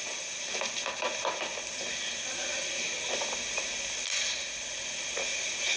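Steady hiss of a quiet hall with scattered sharp clicks and knocks: a quick cluster about a second in, a single louder knock a little past the middle, and two more near the end.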